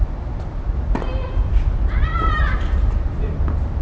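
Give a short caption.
Tennis doubles rally.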